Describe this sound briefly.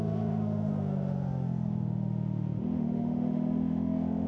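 Motorcycle engine running under way.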